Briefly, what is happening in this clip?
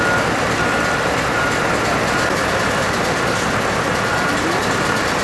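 Reversing alarm on heavy construction equipment beeping at a steady rate, all on one pitch, over a continuous din of heavy vehicle engines and voices.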